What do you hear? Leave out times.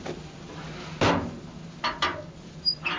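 Kitchen clatter: a string of sharp knocks and clinks of utensils and containers, some with a short ring, over a steady hum.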